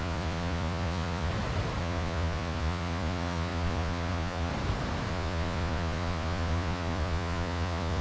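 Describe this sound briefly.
Loud, steady rush of a waterfall's falling water, an even wash of noise with no let-up.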